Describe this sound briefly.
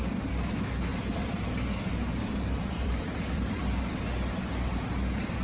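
Free-flowing hot-spring water welling up and spilling from a stone inlet basin into an indoor bath, a steady rush of water with a low rumble under it.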